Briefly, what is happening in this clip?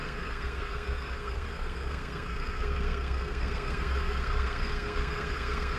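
Dual-sport motorcycle engine running steadily while riding on a gravel road, with a heavy wind rumble on the helmet-mounted microphone.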